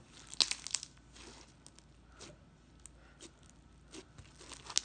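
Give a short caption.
Compound Kings glitzy binsu slime, full of iridescent beads and glitter, being squeezed, pressed and stretched by hand, giving irregular sticky crackles and small bubble pops.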